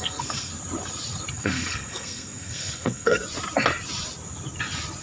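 A man drinking cold water straight from a plastic water cooler jug, with quiet swallowing and a few short sharp sounds from a little after three seconds in as he finishes.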